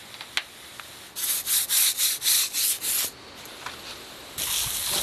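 Stiff hand scrub brush scrubbing a stone-faced wall, about seven quick strokes at roughly three a second, followed near the end by the steady hiss of a garden hose spraying water.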